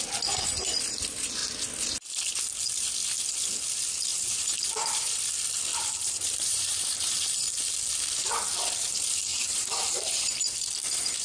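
Steady hiss of water spraying from a garden hose, with a wheaten terrier puppy giving several short yips at the spray.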